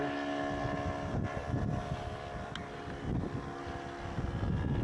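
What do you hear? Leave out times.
Radio-controlled P-47 model's four-stroke engine and propeller.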